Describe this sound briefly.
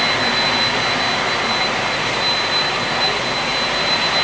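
Boeing 767-300ER's twin turbofan engines running at low taxi thrust as the jet rolls slowly on the runway. It is a steady rushing noise with a thin high whine held at one pitch.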